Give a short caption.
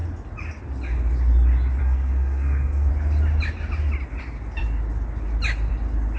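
Birds calling, with many short chirps and calls scattered throughout.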